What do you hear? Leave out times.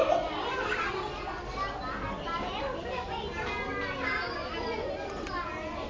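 Many young children chattering and calling out at once.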